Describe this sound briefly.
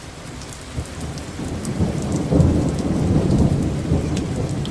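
Rain and rolling thunder fading in from silence.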